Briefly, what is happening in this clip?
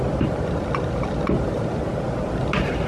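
A handful of short, sharp taps and clicks from a spatula knocking against the rim of a plastic food processor bowl, irregularly spaced, over a steady low room hum.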